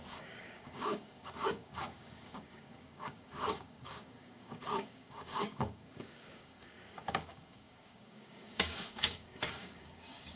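Kitchen knife cutting raw potato slices into chip sticks on a plastic cutting board, with irregular short chops about every half second. Near the end the cut sticks are scraped off the board into a pot of water.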